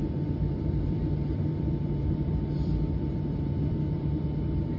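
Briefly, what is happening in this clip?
Steady low rumble of a jet airliner heard from inside the cabin.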